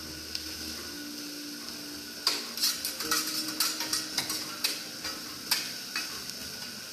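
Steady sizzle from a teppanyaki griddle. From about two seconds in, the chef's metal spatulas clack sharply and irregularly against the hot plate and each other, two or three strikes a second, stopping shortly before the end.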